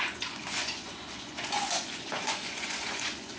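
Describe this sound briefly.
A dog biting and gnawing at a whole head of cabbage: irregular wet crunches and crackles of the leaves.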